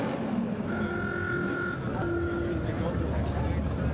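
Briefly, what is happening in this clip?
Classic cars and hot rods driving slowly past with their engines rumbling over crowd chatter.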